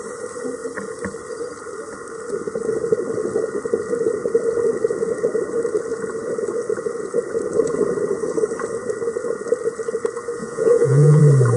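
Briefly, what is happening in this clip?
Underwater sound through a camera housing on a scuba dive: a diver breathing through the regulator, with the rush of exhaled bubbles swelling in long loud stretches over a steady hum.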